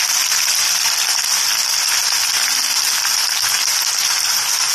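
Hot oil sizzling steadily with fine crackles as a tempering of dried red chillies, small onion, crushed garlic and curry leaves fries in a nonstick kadai.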